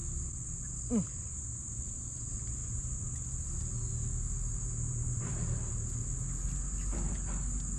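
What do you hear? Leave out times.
Steady high-pitched drone of a tropical insect chorus.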